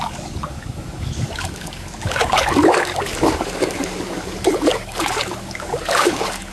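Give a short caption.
Shallow seawater splashing and sloshing as a child sits and kicks in it, scooping up wet sand. Several splashes.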